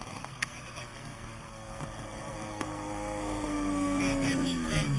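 A snowmobile engine passing close by. It grows louder with a slowly falling pitch, then its pitch drops sharply as it goes past near the end and it fades away.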